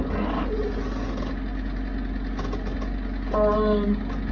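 A steady low background hum, with a few light clicks and a short hummed 'mm' from a man's voice a little before the end.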